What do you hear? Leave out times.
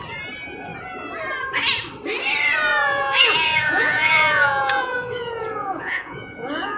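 A group of stray cats meowing loudly over one another, begging for food.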